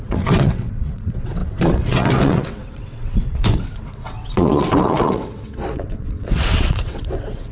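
Sheet-metal access panel of a Ruud packaged gas furnace being pulled off the cabinet: a series of hollow metal knocks and thunks, with a short scraping hiss near the end.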